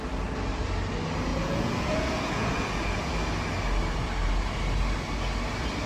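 Steady background rumble and hiss of ambient noise, with no distinct event standing out.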